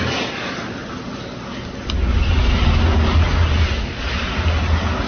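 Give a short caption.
Close handling sounds of gloved hands working with gauze and instruments on a fingertip.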